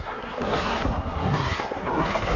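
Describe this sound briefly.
River water rushing and lapping, with wind buffeting the microphone.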